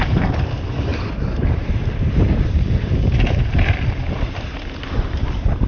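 Wind buffeting the microphone of a mountain biker riding fast down a dirt trail, with a steady rush of tyre noise. Short knocks and rattles come from the bike going over bumps.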